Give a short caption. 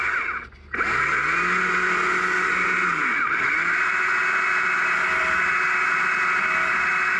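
Stihl MSA 200 C battery chainsaw running in long bursts as it cuts shallow swooping grooves into a small green log.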